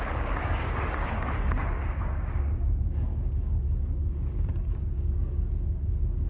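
Audience applause and crowd noise dying away about two and a half seconds in, leaving a steady low rumble.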